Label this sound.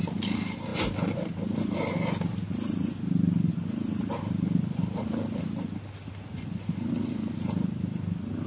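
cat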